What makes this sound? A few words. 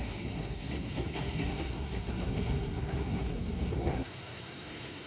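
steam locomotive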